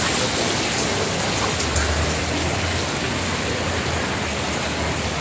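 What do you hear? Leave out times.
Steady hiss of running water.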